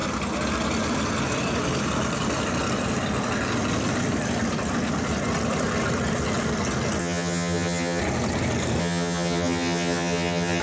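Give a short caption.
Drag cars' engines idling in a loud, steady rumble.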